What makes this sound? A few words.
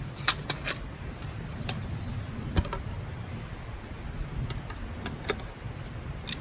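cooking pans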